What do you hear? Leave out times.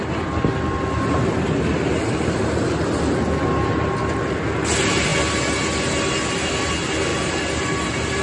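Circular sawmill running: a steady whine of several tones over a noisy mechanical rumble.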